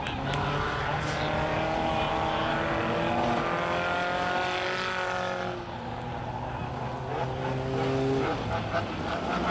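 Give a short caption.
Several four-cylinder tuner race cars running on a dirt oval. Their engines rev up and down through the corners and down the straights, with several overlapping pitches rising and falling.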